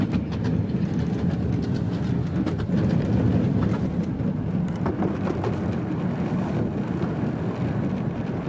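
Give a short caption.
Romney, Hythe and Dymchurch Railway 15-inch gauge miniature train running along the line, heard from aboard a carriage: a steady rumble of wheels on rail with frequent sharp clicks.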